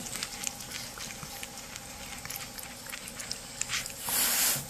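Cat eating wet food from a bowl: faint, irregular lapping and chewing clicks, with a brief soft rush of noise about four seconds in.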